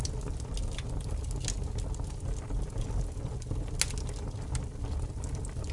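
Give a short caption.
Campfire burning: a steady low rumble of flames with sparse, irregular crackles and pops from the burning wood.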